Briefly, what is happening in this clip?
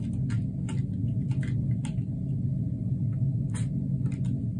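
Kitten's claws scratching and catching on a sisal-rope scratching post.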